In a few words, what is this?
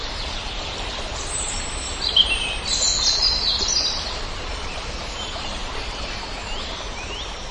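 birds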